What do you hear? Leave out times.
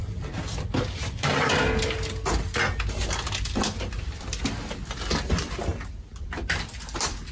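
Footsteps and scuffing in a narrow enclosed passage: irregular soft knocks and shuffles.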